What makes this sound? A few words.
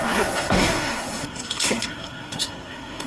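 chain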